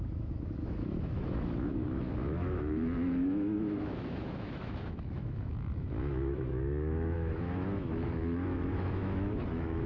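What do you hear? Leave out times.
2019 Yamaha YZ250F's single-cylinder four-stroke engine, heard from the rider's helmet, revving up hard and falling back again and again as the rider accelerates, shifts gear and shuts the throttle.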